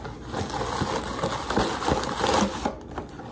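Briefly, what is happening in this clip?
Kitchen handling noises.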